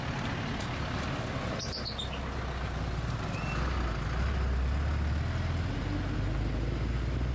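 Road traffic by a street stall: motor vehicle engines running with a steady low rumble that swells for a couple of seconds mid-way. A brief high falling chirp sounds about two seconds in.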